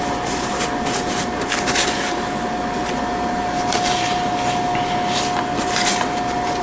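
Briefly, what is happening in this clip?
Paper rustling and light handling of a printed instruction sheet in a cardboard box: scattered soft rustles and clicks.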